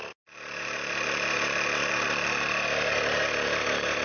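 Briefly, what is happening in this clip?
Portable 12 V tyre air compressor running steadily while pumping air into a car tyre through its valve hose: a noisy, rattly buzz with a steady high whine.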